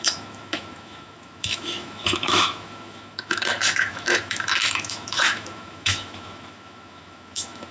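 Crinkly packaging being handled and unwrapped by hand, crackling in irregular bursts, with one sharp crack about two seconds in and a dense run of crinkling a second later.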